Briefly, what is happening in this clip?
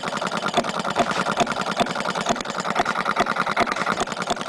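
Small single-cylinder non-compression gasoline model engine (a Rudy Kouhoupt 'Pioneer') running steadily. It makes a fast, even clatter of firing strokes and valve and breaker-point clicks.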